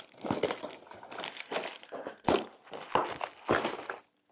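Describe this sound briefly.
A cardboard parcel being unpacked by hand.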